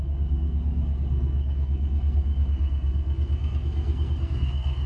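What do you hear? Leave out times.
Boosted GMC Sierra's Vortec V8 idling steadily, just started after sitting a long time with the battery out, with a steady high-pitched whine over the low engine note.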